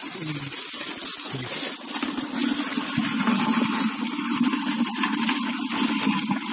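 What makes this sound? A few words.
water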